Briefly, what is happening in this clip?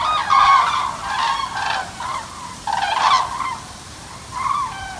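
A large flock of common cranes flying overhead, many birds calling at once in a continuous overlapping chorus.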